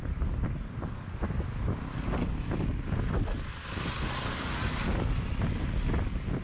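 Wind buffeting the GoPro's microphone in irregular gusts, with a heavy rumble and a louder, hissier rush about four to five seconds in.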